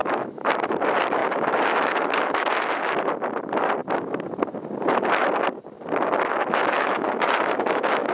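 Strong, gusty wind buffeting the microphone: a loud rushing noise that surges and drops, with brief lulls about five and a half seconds in and near the end.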